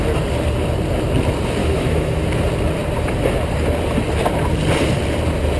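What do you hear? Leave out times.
Steady low rumble of a small boat under way: its motor running with water splashing along the hull.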